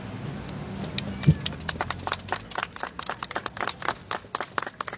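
A small group clapping by hand, scattered claps starting a little over half a second in and running on irregularly. Just before the claps, a single low thump is the loudest sound.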